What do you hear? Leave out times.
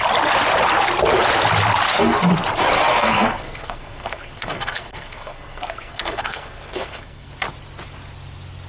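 Canoe landing in shallow water: sharp knocks of a paddle and gear against the canoe hull, and two stretches of water splashing and sloshing as the canoe is stepped out of and the shallows are waded.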